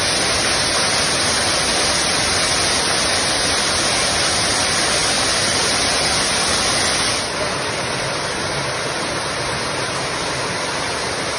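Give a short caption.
Waterfall: a steady rush of falling water.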